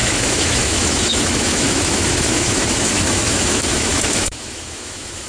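Steady outdoor background hiss with a few faint ticks. About four seconds in it drops suddenly to a quieter hiss.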